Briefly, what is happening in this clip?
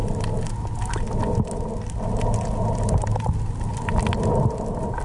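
Underwater sound picked up through a camera's waterproof housing.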